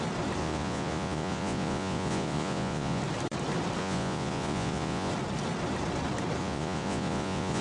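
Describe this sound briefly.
Heavy rain falling on a car's roof and windows, heard from inside the car as a dense, steady sound with plenty of low weight.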